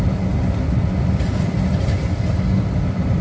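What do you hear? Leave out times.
An omelet frying in a nonstick pan, with a plastic spatula scraping and tapping against the pan over a faint sizzle.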